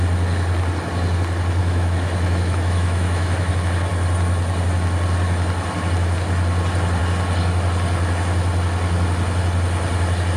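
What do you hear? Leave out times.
Three EMD SD40 diesel-electric locomotives, each with a 16-cylinder two-stroke engine, working as they pull a loaded ore train away. Their engines make a steady low drone.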